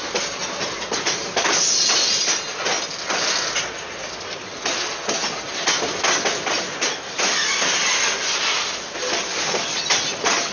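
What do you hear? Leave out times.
Tank cars of a metre-gauge freight train rolling past close by, their wheels clattering steadily over the rail joints, with a few brief high-pitched wheel squeals.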